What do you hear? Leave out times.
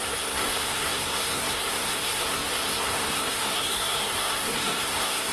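Corded electric drill spinning a dry polishing pad against a plastic motorcycle fuel tank, running steadily.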